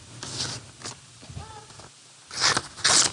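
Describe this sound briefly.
Paper rustling and crinkling in several short bursts as a small folded paper packet is handled close to a headset microphone.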